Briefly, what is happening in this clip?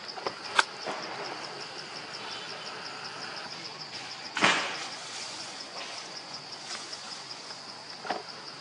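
Insects buzzing in a steady chorus: a high, rapidly pulsing drone that does not change. A few sharp cracks cut through it.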